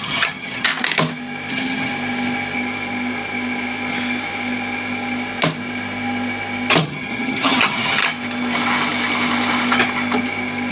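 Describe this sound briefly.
Brother industrial sewing machine stitching fabric in several runs, its motor humming steadily in between.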